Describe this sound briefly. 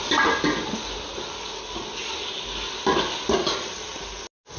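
Onion and tomato frying in oil in an aluminium pot, a steady sizzle, with a metal ladle now and then clanking and scraping against the pot as it is stirred.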